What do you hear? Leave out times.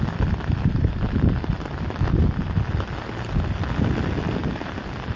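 Steady rain falling on an umbrella held just overhead and on the flat roof around it.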